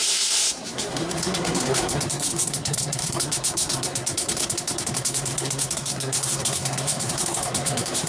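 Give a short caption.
Diesel freight locomotives approaching and passing close by, their engines growing steadily louder as they near.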